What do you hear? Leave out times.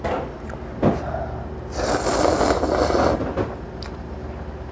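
Ramen noodles and broth slurped from a bowl.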